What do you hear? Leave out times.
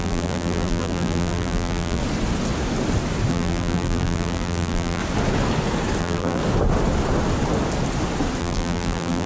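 Steady rain with thunder.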